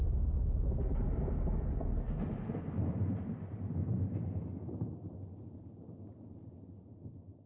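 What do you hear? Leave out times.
Thunder.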